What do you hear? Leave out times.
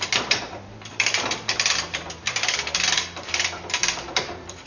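Hand-cranked hard rubber tire machine ratcheting: its crank and pawl click rapidly as the handle is worked in strokes to pull a rubber tire onto a carriage wheel.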